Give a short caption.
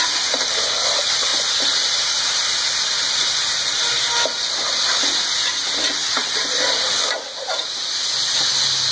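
Beef pieces and ginger-garlic paste frying in oil in a metal pot, a steady sizzle, being browned (bhunai) over a medium flame. A slotted metal spatula stirs and scrapes through the meat, knocking against the pot now and then.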